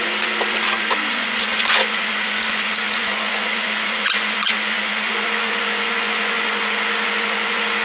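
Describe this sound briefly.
Masking tape being pulled from the roll and pressed and crinkled over the rim of a metal paint can.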